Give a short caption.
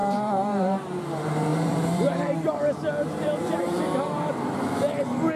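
Several 125cc two-stroke kart engines racing past together, their pitches rising and falling as they accelerate and back off through the corners.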